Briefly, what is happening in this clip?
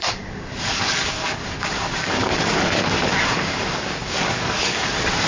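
Rustling of a ski jacket's fabric as it is pulled on and adjusted.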